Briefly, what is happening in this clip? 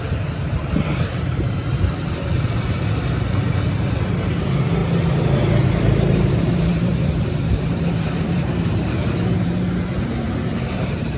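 Steady low mechanical rumble with a faint hum.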